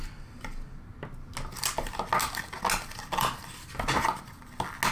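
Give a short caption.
Hands opening a trading-card box: irregular crinkling and tearing of packaging.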